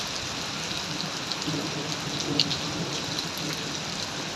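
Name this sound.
rain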